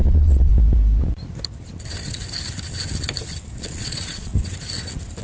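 A low hum that cuts off about a second in, followed by a screwdriver turning the threaded worm-axle pin out of an old adjustable wrench: faint metal scraping and hiss, with a few sharp clicks.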